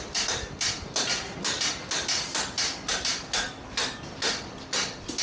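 A rapid, irregular run of sharp knocks, about four a second, each with a short ringing decay.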